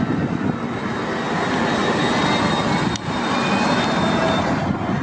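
City transit bus accelerating away through an intersection, its engine running steadily with a rising whine. A single sharp click comes near the middle.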